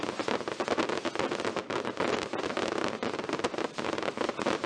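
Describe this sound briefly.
Many small daytime firecrackers bursting overhead in a rapid, continuous crackle of countless small bangs.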